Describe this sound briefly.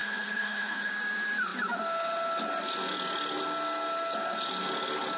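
CNC milling machine spindle running with a steady high whine.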